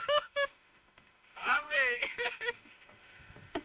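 A person's voice: a few short grunted "uh" sounds, then, about a second and a half later, a drawn-out call whose pitch rises and falls, followed by a few shorter calls.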